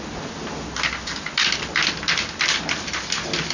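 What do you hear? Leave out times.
Irregular soft clicks, taps and scratchy strokes from a paintbrush working acrylic paint on canvas, with the small knocks of handling brush and paint pot.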